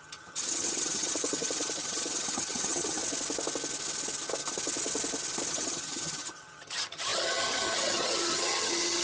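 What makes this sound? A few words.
power drill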